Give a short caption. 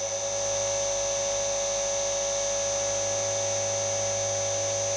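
Align T-Rex 470L electric RC helicopter in flight, heard from a camera mounted on its frame: the brushless motor and gear drive give a steady, loud whine of several fixed tones over the hum of the spinning rotor.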